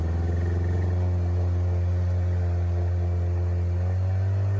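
Two-stroke outboard motor running at a steady idle, an even low drone.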